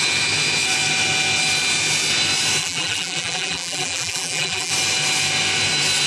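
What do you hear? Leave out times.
CO2 laser engraving machine running while raster-engraving a photo into MDF.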